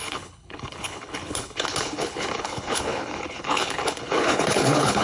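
Thin clear plastic packaging tray crinkling and crackling as it is slid out of a cardboard box and handled, with scrapes and small clicks of plastic on cardboard. The loudest crackling comes about four and a half seconds in.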